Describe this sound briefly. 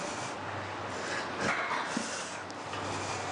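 A woman's heavy breathing, sighs and strained exhales, close on a clip-on mic, as she works through a set of banded Smith machine hip thrusts. The sound goes on in repeated breathy pulses, with mic and clothing rustle under it.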